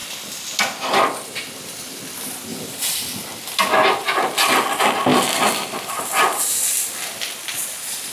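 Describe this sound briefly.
Meat sizzling on a barbecue grill with a steady hiss, broken now and then by the spatula scraping and tapping against the grill grates as the chicken and burgers are turned.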